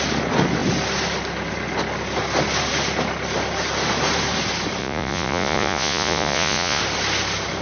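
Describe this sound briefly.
Thai long-tail boat under way at speed: a steady engine drone under the rush of water along the hull, with frequent slaps of water and wind buffeting the microphone.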